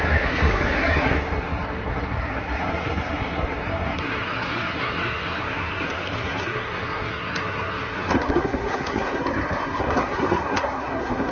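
Wind rumbling over the microphone of a moving bicycle. The low rumble eases a little under halfway through, and small clicks and rattles come in over the last few seconds.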